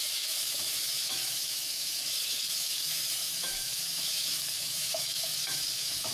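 Tomatoes, onion and green chillies sizzling as they fry in oil in a stainless steel kadai, stirred with a spatula. A few short scrapes against the pan come in the second half.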